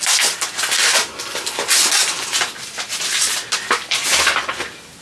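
Paper and packaging rustling and crinkling in a string of short bursts as it is handled.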